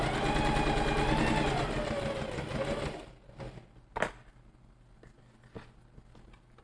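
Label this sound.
sewing machine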